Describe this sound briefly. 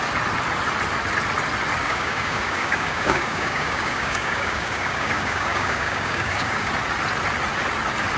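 Steady hiss of rain falling, with an occasional faint tick of a drop.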